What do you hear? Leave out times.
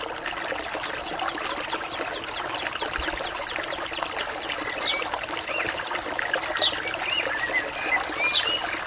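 Mountain stream trickling and splashing steadily over rocks.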